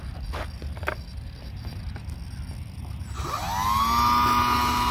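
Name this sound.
RC plane motor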